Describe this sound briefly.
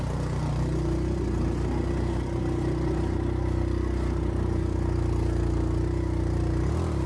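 An engine running steadily.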